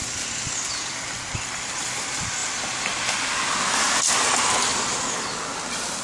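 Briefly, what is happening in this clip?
A vehicle passing on a nearby road.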